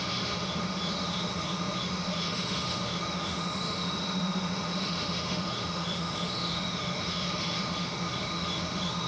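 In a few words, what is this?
insects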